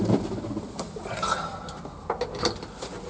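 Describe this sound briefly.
Irregular rustling, clicks and knocks of handling around a pigeon nest box.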